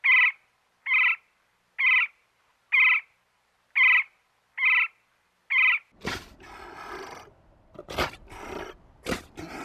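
Pileated woodpecker calling: a series of about seven short, evenly spaced single notes, a little under a second apart. About two-thirds of the way in this gives way to rough, noisy calls from a sea lion pup.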